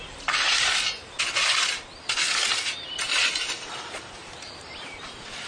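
A shovel digging into loose earth and throwing it onto a grave: four scraping strokes about a second apart, then quieter.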